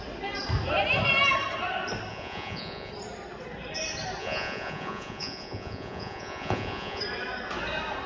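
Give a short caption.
Indoor basketball game.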